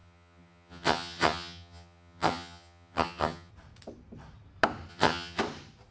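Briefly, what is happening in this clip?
Wide chisel working the edge of a cypress tabletop: repeated sharp taps and cracks as it is driven into the wood and levered over to split off small chips. The sounds come in clusters with short pauses.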